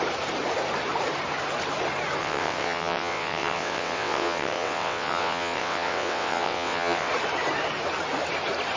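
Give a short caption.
Steady rushing of water, an even noise with no separate splashes standing out.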